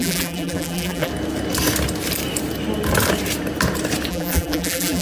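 Fried chicken pieces being lifted off paper towel and put into a pot of stew: a few soft knocks and rustles over a steady low hum.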